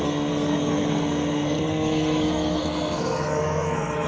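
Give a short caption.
Diesel engine of a Tata Hitachi Zaxis 650 hydraulic excavator running steadily as it digs.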